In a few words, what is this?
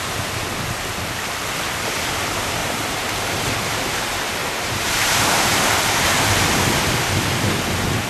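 ocean waves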